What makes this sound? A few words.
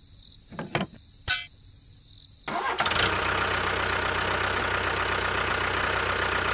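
rooster, engine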